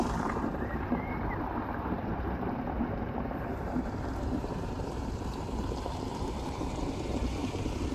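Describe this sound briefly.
Water jetting from a hose into a bucket, splashing steadily as the bucket fills.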